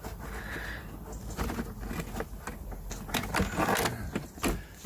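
Hands handling loose plastic and metal parts on a car floor: irregular rustling and clinking, with a few sharp knocks and clicks in the second half, the loudest about four and a half seconds in.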